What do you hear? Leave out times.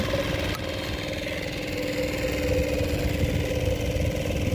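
Small boat motor running steadily with a steady hum.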